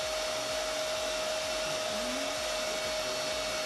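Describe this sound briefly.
Revair reverse-air hair dryer running on the warm setting with suction at 5, pulling a section of hair into its wand: a steady rush of air with a constant whine.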